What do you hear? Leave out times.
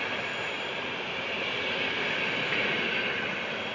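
Passenger train coaches rolling past along a station platform: a steady noise of wheels running on the rails that swells a little as the cars go by.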